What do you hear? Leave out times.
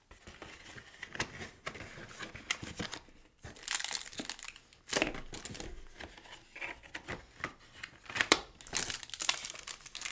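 Irregular crinkling and rustling of packaging and board-game components being handled, with small taps and clicks.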